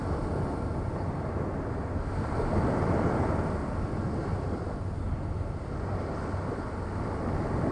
Unnamed Road, Gdańsk, Poland - Mewia Łacha 1
6 August 2017